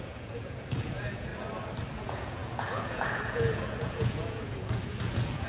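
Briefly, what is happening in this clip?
Indoor volleyball play in a large sports hall: players calling and shouting.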